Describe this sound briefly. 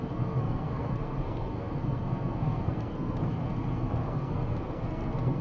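Box truck at highway speed, heard from inside the cab: a steady low rumble of engine, tyres and road.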